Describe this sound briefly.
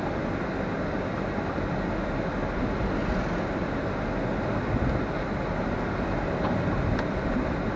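A car driving along, with a steady low rumble of road and engine noise.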